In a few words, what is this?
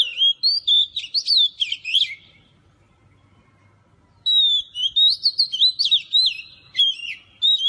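magpie-robin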